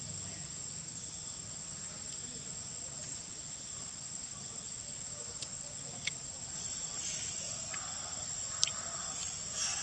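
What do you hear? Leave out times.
Steady, high-pitched drone of insects chirring.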